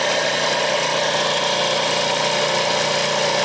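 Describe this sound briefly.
Motor-driven hydraulic shop press running steadily while its ram presses a U-joint yoke, a continuous even mechanical hum.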